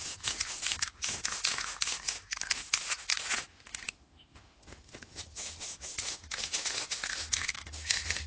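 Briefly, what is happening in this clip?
Spray paint hissing out in many short bursts.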